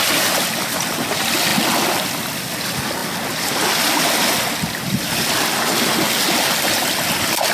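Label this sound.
waves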